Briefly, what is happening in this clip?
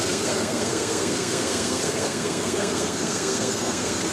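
Passenger riverboat's engine running at a steady cruising speed, a constant low drone with no change in pitch or level.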